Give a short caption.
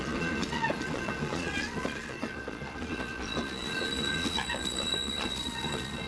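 AMT commuter train of bilevel passenger cars rolling past close by: wheels clacking over rail joints, with a steady high-pitched ringing.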